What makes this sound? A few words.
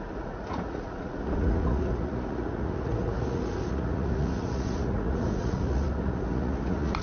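car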